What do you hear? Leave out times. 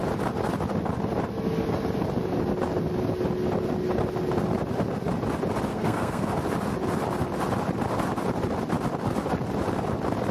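Motorboat engine running steadily at speed, its tone shifting slightly in pitch now and then, with wind buffeting the microphone and water rushing along the hull.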